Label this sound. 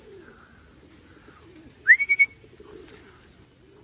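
whistle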